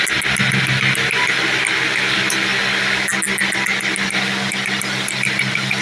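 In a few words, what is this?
parrot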